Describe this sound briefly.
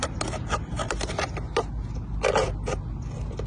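A small knife blade scraping and cutting into a plastic juice bottle: an irregular run of sharp clicks and scratchy scrapes.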